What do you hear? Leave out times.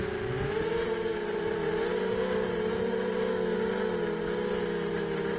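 FPV hexacopter's electric motors and propellers whining steadily, heard through the onboard camera's microphone, the pitch wavering slightly as the throttle changes.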